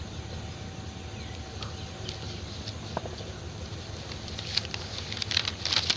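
Railway platform ambience: a low steady hum, with a scatter of short, sharp clicks and ticks that start about two thirds of the way in.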